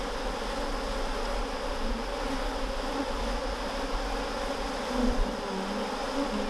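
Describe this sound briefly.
Honeybees buzzing in a dense, steady hum over an open hive as they are brushed off a frame of queen cells, with a few short knocks now and then.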